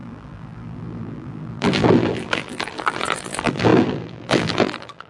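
Semi-automatic shotgun firing three shots: the first about one and a half seconds in, the second near the middle, the third near the end. A dense clatter of smaller sharp sounds runs between the shots.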